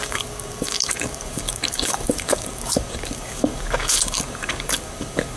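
Close-miked mouth chewing a piece of gaz, Persian pistachio nougat: an irregular run of sticky smacks and wet clicks, the loudest about four seconds in.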